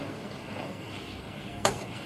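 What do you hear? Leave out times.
Tofu stew being ladled from a metal pot into an earthenware bowl.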